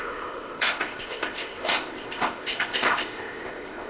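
Hard plastic clicks and taps from a baby's toy activity table as its buttons and parts are pressed and slapped: a sharp one about a second in, then several smaller ones over the next two seconds.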